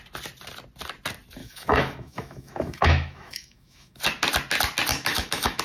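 A deck of tarot cards being shuffled by hand: scattered soft card clicks with two sharp knocks about a second apart, then, after a brief pause, a fast, even run of card flicks as the deck is shuffled hand to hand.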